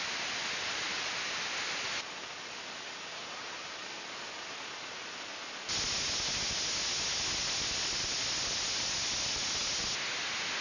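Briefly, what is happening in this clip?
Firework fountains spraying sparks with a steady rushing hiss.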